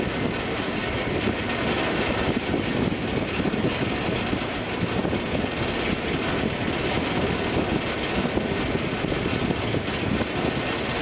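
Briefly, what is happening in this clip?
River ferry's engine running steadily under way, a loud, even drone.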